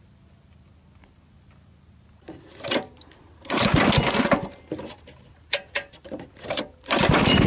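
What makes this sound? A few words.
boat engine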